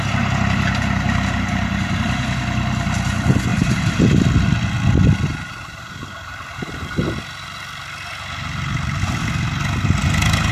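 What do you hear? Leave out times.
Massey Ferguson 135 tractor engine running steadily, growing fainter as the tractor pulls away.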